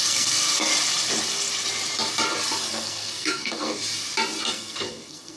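Water poured into a hot pot of fried potatoes and spice masala, setting off a loud sizzle that dies away over several seconds. Scattered clinks and knocks against the pot sound through it.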